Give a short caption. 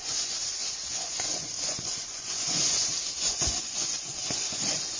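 Thin plastic mailer bag crinkling and rustling as hands pull it open and unwrap it, with small clicks of plastic packaging being handled.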